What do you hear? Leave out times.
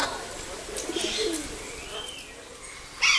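Parrots calling faintly.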